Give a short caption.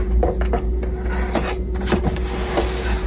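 Small knife scraping and cutting at a cardboard package in short, irregular strokes.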